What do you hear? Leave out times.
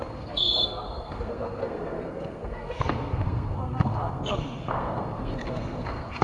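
Indoor volleyball rally: the ball is struck by hands and forearms several times.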